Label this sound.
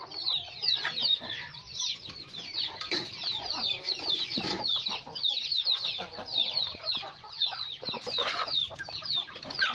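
chicken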